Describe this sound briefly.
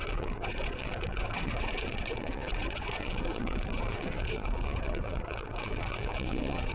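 Wind buffeting the microphone: a steady low rumble with gusty crackling flutter.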